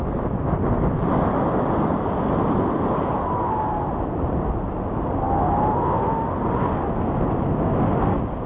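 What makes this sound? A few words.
wind noise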